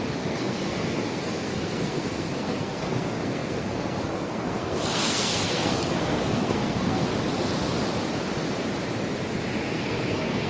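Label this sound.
ocean waves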